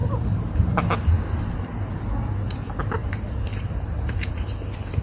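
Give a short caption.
Backyard hens clucking as they forage, with short sharp clucks and clicks scattered through, over a steady low rumble.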